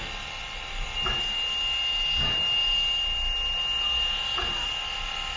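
Steam train running, with a low rumble and a few irregular knocks. A single steady high-pitched tone comes in about half a second in and holds for about five seconds.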